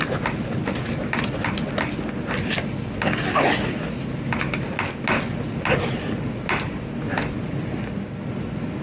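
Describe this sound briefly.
Silicone spatula pressing thick strained yogurt through a stainless-steel mesh sieve, with repeated wet squelches and small scrapes and clicks against the mesh.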